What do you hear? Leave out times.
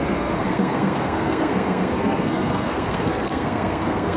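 Steady city street traffic noise, with a few faint clicks.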